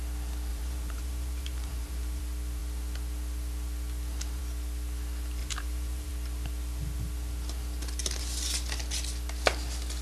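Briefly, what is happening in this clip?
Paper rose petals being handled.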